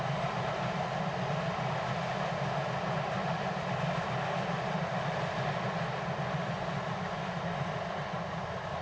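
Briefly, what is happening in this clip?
Keisei 3100-series electric train passing close by.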